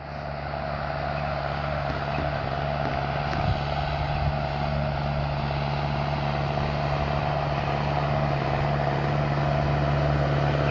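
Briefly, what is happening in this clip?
John Deere tractor's diesel engine running steadily under load as it pulls a disc harrow through the soil.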